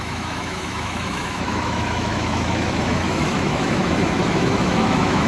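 Massey Ferguson 3710 tractor's diesel engine running steadily, growing gradually louder.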